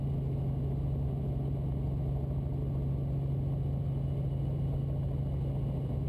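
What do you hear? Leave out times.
Robinson R44 Raven II helicopter in cruise flight heard from inside the cabin: its six-cylinder Lycoming IO-540 engine and rotors make a loud, unbroken drone with one strong steady low hum.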